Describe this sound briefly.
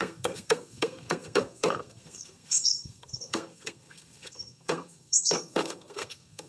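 Pneumatic brad nailer firing brads into a wooden speaker cabinet.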